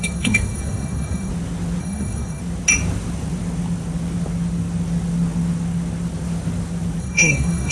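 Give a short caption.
Dishware and cutlery clinking with a short ring.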